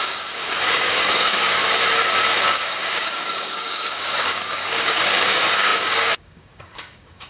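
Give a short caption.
Saw cutting wood, a steady grinding hiss in two long stretches that start and stop abruptly. Between and after them come a few light clicks and knocks.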